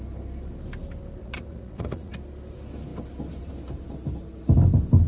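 Car cabin noise while driving: a steady low rumble of road and engine, with a few light ticks and a short run of louder low thuds about four and a half seconds in.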